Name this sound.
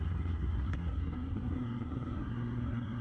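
motorcycle engine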